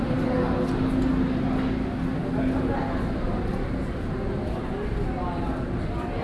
In the station platform
Sony PCM D50+ Soundman OKM II
New Taipei City, Ruifang District, 民權街鐵路巷8號